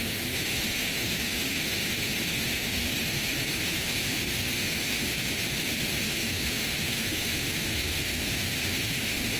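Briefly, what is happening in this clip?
Steady hiss of a shallow stream's running water.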